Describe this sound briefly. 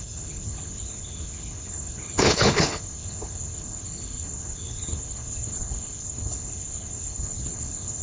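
Steady high-pitched drone of insects, crickets or similar, with a few short sharp clicks and knocks scattered through it.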